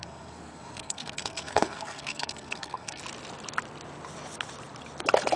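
Wet dachshund's paws pattering and splashing through mud and shallow water: an irregular run of small clicks and splashes.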